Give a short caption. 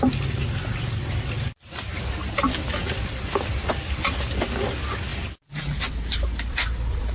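Scattered light knocks and clicks.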